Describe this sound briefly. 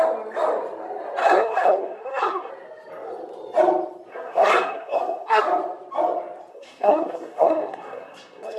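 Dogs in shelter kennels barking over and over in runs of quick barks.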